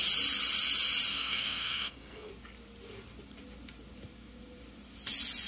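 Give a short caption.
Iwata CM-SB airbrush hissing steadily as it sprays paint.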